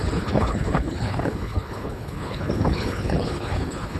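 Wind buffeting the microphone of a phone riding on a moving fairground ride: a loud, fluctuating low rumble of rushing air.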